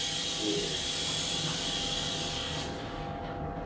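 Steady hiss in a small room. It fades in the upper range about three seconds in, and a single sharp click comes near the end.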